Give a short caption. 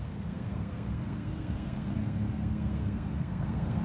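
Steady street traffic noise.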